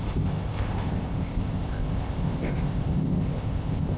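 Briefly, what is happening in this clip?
Train running along the track: a steady low rumble.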